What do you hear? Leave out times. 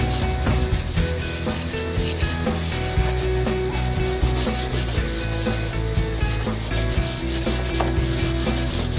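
Hand sanding of a truck's steel cowl panel in rapid, continuous back-and-forth rubbing strokes, with the panel wetted from a bottle.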